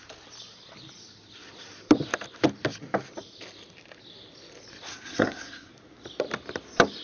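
Three quick clusters of sharp clicks and knocks, about two, five, and six and a half seconds in, over a faint high chirping that repeats about once a second.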